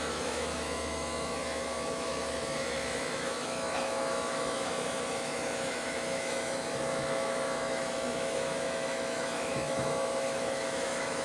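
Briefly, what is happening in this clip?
Corded electric hair clippers buzzing steadily while shaving hair close to the scalp.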